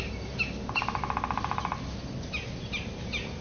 Durante Park, Longboat Key, Florida, USA - Durante Woodpecker
Boat followed by sound of woodpecker in Durante Park.